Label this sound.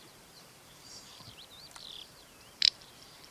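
little bustard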